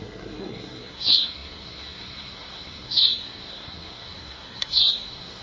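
A small bird repeating a short, high call note three times, about every two seconds.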